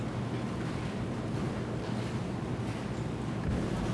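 Steady hiss with a faint low hum from an open courtroom microphone feed during a pause in speech.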